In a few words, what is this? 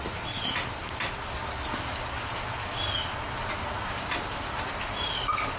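eating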